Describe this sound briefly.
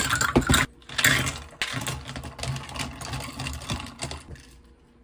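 Kitchen handling sounds: chopsticks and dishes tapping and clinking on a ceramic bowl and a glass.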